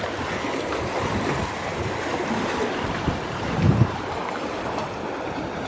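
Steady hiss of wind and sea, with wind buffeting the microphone in irregular low gusts, the strongest about three and a half seconds in.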